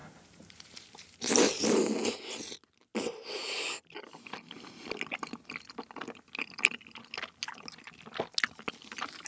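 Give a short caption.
Close-miked eating of tteokbokki, chewy rice cakes in spicy sauce.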